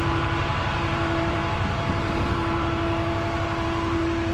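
Flatbed tow truck running steadily while its bed unloads the car: an even engine hum with a constant high whine over it.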